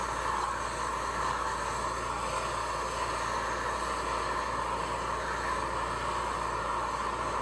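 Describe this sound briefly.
A 13-horsepower high-pressure drain jetter running steadily.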